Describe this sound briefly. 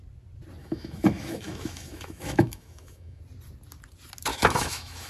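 Hardcover books being handled and opened: rustles and knocks.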